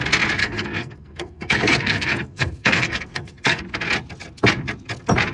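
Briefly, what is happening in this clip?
Ratchet chain binder being cranked to tighten a tie-down chain, its pawl clicking in rapid runs of strokes broken by short pauses.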